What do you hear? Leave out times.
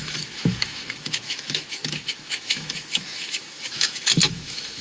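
Irregular metallic clicks, taps and knocks as a new coolant pump for a Renault 1.5 dCi engine and its bolts are handled and fitted against the engine block by gloved hands.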